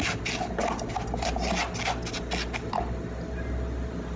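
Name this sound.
spatula stirring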